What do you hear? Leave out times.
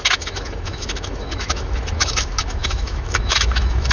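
Scattered sharp clicks and scrapes of stones, gravel and a small hand spade as soil and gravel are worked by hand, with a steady low hum underneath.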